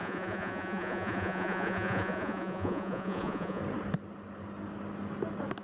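Computer test bench running with a steady fan whir and hum. About four seconds in there is a sharp click, after which the higher whir drops away and the hum carries on, with a couple of light clicks near the end.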